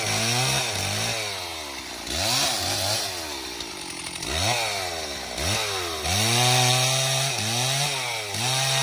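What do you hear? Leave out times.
Stihl two-stroke chainsaw cutting through the limbs of a fallen tree.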